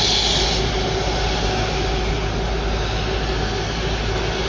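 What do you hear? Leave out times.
Boeing 777-300 jet engines.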